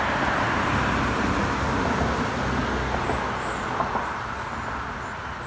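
Steady outdoor background noise with a low rumble, growing fainter about three and a half seconds in, with faint short high chirps in the second half.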